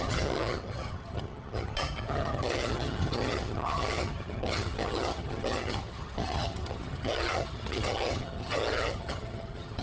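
Metal spatula scraping and stirring around a large aluminium pot, working corn flour into hot sugar syrup in repeated rasping strokes against the pot's wall.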